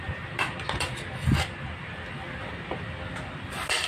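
Metal spoon clinking against ceramic plates and bowls while food is served: a few sharp clinks about half a second to a second in, a dull knock around a second and a half, and another clink near the end.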